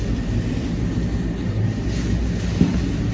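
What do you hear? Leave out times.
Steady low rumble and hum of store background noise.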